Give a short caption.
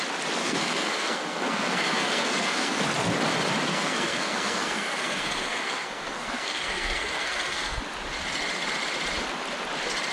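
Small waves lapping in shallow sea water, with wind on the microphone.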